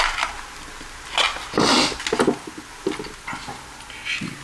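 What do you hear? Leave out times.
Plastic battery casing of a DJI FPV drone battery clicking and scraping as a small screwdriver pries at it.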